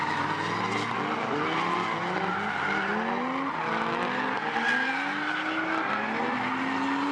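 Car engine revving in repeated rising surges while the tyres squeal through a drift, with one longer climb in revs near the end.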